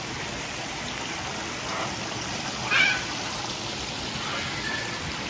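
Short squawking calls from parrots: one at the start, a faint one about one and a half seconds in, and a louder one about two and a half seconds in, over a steady background hiss.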